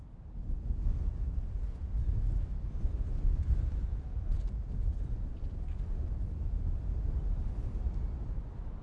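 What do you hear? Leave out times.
Wind buffeting an outdoor microphone.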